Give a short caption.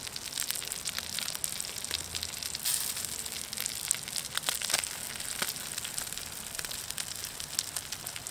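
Fish roe sizzling on a hot stone slab over a wood fire: a continuous frying hiss full of small pops and crackles from the food and the burning wood.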